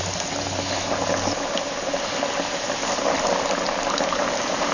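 Hot oil bubbling and sizzling steadily as flour-coated chicken drumsticks deep-fry in a pan, with scattered light crackles.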